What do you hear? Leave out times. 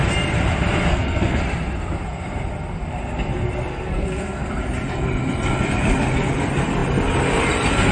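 Vintage Milan Class 1500 "Ventotto" tram rolling over the junction's rails and passing close by.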